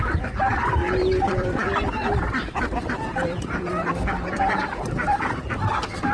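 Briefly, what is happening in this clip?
A large flock of chickens clucking and squawking all at once, crowding in for feed, with roosters crowing now and then among the calls.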